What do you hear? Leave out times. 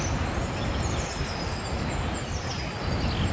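Several small songbirds chirping and twittering in short, overlapping phrases, over a steady low rumble.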